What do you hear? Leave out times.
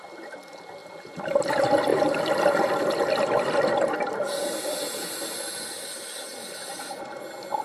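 Scuba diver breathing through a regulator underwater.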